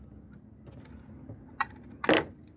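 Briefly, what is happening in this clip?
Sharp metallic knocks and clicks as a Beretta 301 shotgun is taken apart on a wooden table: a small hammer tapping out pins and steel parts being pulled out and set down.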